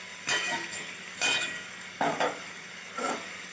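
A metal spatula clinks against the side of a steel kadai four times, each knock ringing briefly, while a vegetable curry is stirred.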